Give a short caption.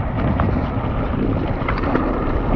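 Mountain bike riding down a wet trail, heard from a GoPro on the rider: wind buffeting the microphone over the rumble of the tyres, with sharp rattles and knocks from the bike over rough ground.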